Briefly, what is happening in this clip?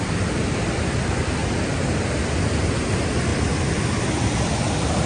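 Waterfall cascading over rock ledges into a pool: a steady, even rush of water.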